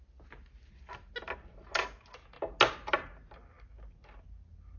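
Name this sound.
monkey handling objects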